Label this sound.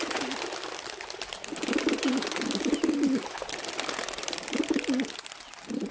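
pigeon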